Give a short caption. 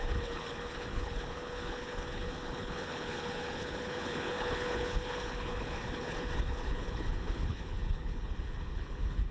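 Rice combine harvester engine running steadily, with wind buffeting the microphone.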